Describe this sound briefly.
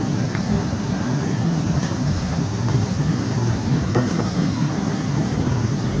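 Flash flood: muddy floodwater and debris rushing past in a steady, loud, deep rush.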